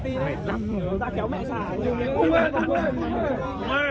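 Crowd chatter: several people talking over one another, with no single clear voice.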